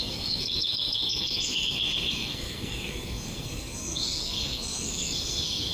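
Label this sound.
birds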